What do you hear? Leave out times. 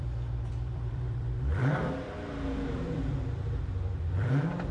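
2020 Dodge Challenger Scat Pack's 392 HEMI V8 on its factory exhaust, before the H-pipe and mid-muffler delete.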